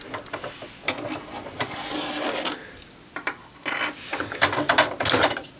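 Plastic toy parts being handled: small clicks and rattles, a short rubbing scrape, then a few sharper, louder clacks as tire pieces are worked on and off the wheels of a plastic toy car.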